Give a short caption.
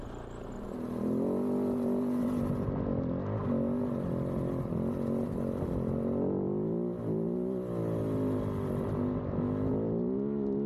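Kove FSE 450R rally bike's 450cc single-cylinder engine being ridden hard, its pitch climbing again and again under throttle and dropping sharply when the throttle is rolled off or the next gear is taken.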